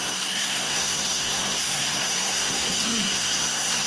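Small electric mini food processor motor running steadily, blending Caesar dressing as olive oil drizzles in through the small holes in its lid to emulsify it.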